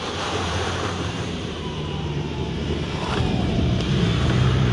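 Off-road 4x4 SUV's engine running under throttle as it drives closer along the course, growing louder from about two seconds in, with wind buffeting the microphone.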